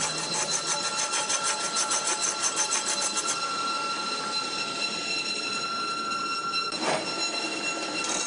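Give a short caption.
Wood lathe spinning a large wooden blank while a hand-held turning tool cuts and scrapes along it: a continuous rough, rasping cutting noise.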